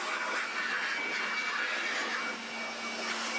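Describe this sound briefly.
Handheld electric air blower running steadily at full speed, blowing thick dust out of a CRT TV's chassis and circuit board.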